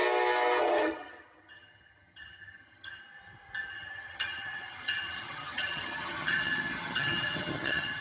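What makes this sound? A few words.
train horn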